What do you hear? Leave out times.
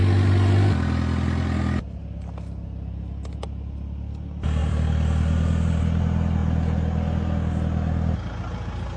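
Ingersoll-Rand VR-90B telehandler's diesel engine running, holding a steady pitch in each stretch and shifting in speed and level a few times.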